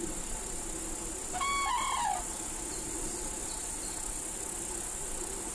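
A common crane gives one short two-note call about one and a half seconds in, over a steady high-pitched chirring of insects.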